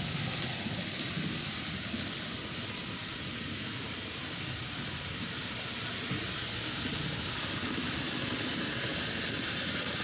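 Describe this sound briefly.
N-gauge model electric trains running on the rails, a high hissing rattle of wheels and motors.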